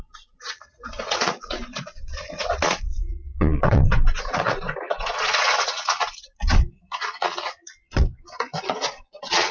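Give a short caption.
2013-14 SP Game Used hockey card boxes and packs being opened by hand.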